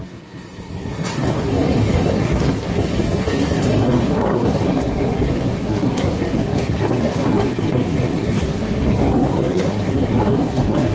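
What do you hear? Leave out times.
Passenger express train running, heard from its open coach doorway.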